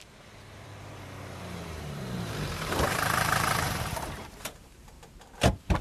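A vehicle engine drives up, rising in pitch in steps as it accelerates and growing loud, then drops away as it pulls up. Near the end come a few sharp thuds.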